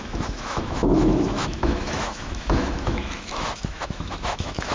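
Board duster wiping a whiteboard in uneven rubbing strokes, with scattered light knocks against the board; the loudest stroke starts sharply about half a second in.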